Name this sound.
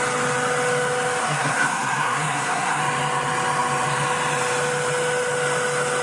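blower fan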